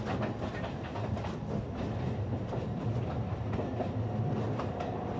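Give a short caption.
Narrow-gauge Alishan Forest Railway train running, heard from on board: a steady rumble with repeated clicks of wheels over rail joints.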